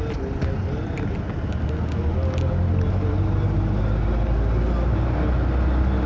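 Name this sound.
vehicle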